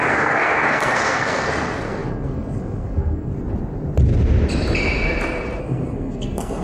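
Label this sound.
table tennis ball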